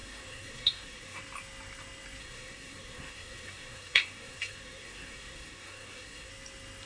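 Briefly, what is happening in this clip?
Eating sounds: about seven short, sharp mouth clicks and lip smacks spread through, while chewing fufu and soup with closed lips, over a faint steady hum.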